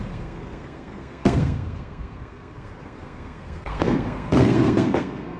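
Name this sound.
fireworks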